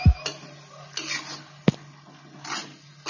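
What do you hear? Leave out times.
Metal spatula scraping and clanking against an aluminium wok as noodles and greens are stir-fried, in irregular strokes with a few louder knocks, over a faint sizzle. A steady low hum runs underneath.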